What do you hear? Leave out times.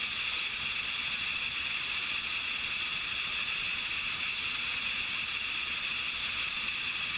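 Steady rush of airflow over a wing-mounted camera, with the drone of a light aircraft's engine and propeller in level flight.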